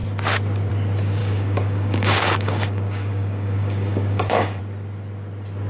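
Handling noises from a handmade dancing-lady vase being moved close to the microphone: several short brushing rustles, then a sharp knock about four and a half seconds in, the loudest sound. A steady low hum runs underneath.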